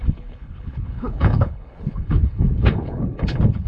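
A string of irregular knocks and clatter on a boat deck as someone moves about and handles gear, over a low rumble of wind on the microphone.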